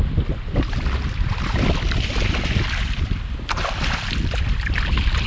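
Wind buffeting the microphone in a steady low rumble, with a light knock about three and a half seconds in.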